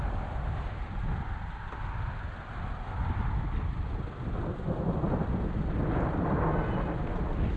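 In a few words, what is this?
thunder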